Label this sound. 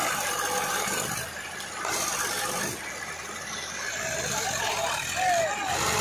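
tractor engine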